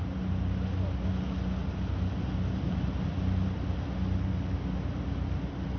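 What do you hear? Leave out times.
Tohatsu 30 outboard motor driving an inflatable rescue boat under way: a steady engine drone whose pitch shifts a few times, over the rush of water and wind.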